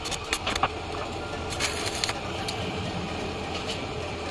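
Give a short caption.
Stick-electrode arc welding with an inverter arc welder.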